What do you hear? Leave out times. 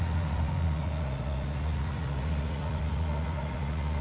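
A vehicle engine idling steadily close by, a deep even rumble.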